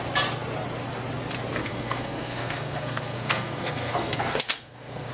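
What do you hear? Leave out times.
Scattered metal clicks and clinks from a brass post-office mailbox door and its lock being worked open, over a steady low hum.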